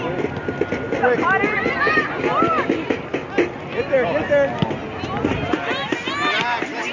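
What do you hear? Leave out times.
Overlapping shouts and calls from several people across a soccer field, none of it clear speech.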